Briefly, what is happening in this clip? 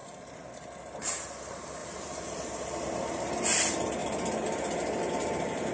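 A Class 67 diesel locomotive passing slowly with a train of Pullman coaches.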